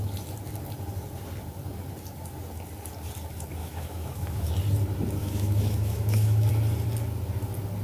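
Fingers smoothing and patting wet turmeric paste over the face, with faint soft squelches and light clicks. Under it runs a steady low rumble that grows louder for a couple of seconds about two-thirds of the way through.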